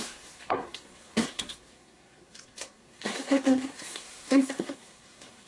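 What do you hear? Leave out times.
Small clatters and rustles of snack wrappers, plastic cups and bottles being handled on a table.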